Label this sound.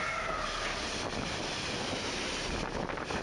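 train horn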